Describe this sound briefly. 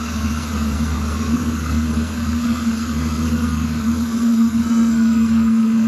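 Saab 340's General Electric CT7 turboprop engines running on the ground.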